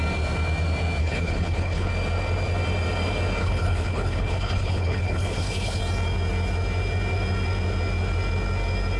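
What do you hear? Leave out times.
Union Pacific freight train rolling past a grade crossing: a steady, loud rumble of wheels on rail.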